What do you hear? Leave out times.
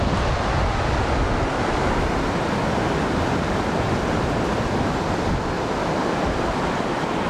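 Surf washing up a sandy beach and over the shallows, with wind buffeting the microphone.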